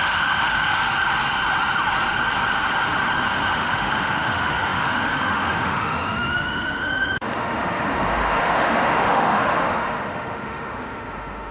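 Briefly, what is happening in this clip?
Emergency vehicle siren on a slow wail.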